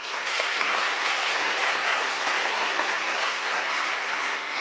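Audience applauding, swelling quickly at the start and easing off a little toward the end.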